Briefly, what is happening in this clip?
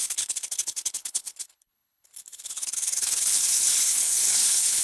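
Rattlesnake shaking its tail rattle, a continuous high, dry buzz: the snake's defensive warning.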